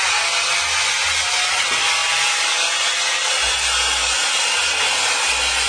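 Lamborghini Aventador's V12 running hard on a chassis dynamometer: a steady, loud rushing noise with no clear rise or fall in pitch, and a low rumble that swells now and then.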